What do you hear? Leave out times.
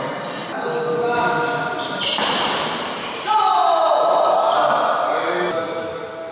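Badminton doubles play in a large echoing hall: repeated sharp cracks of rackets striking the shuttlecock, shoes squeaking on the court floor, and players and onlookers calling out.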